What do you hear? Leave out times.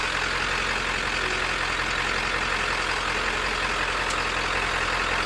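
Diesel engine of a Ford F-350 truck camper running steadily at low speed, growing gradually louder.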